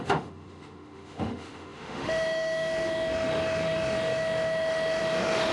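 Heavy thuds of frozen anchovy blocks being unloaded, two together and a third about a second and a half later. About one and a half seconds in, a steady rushing noise with one held tone starts and runs on.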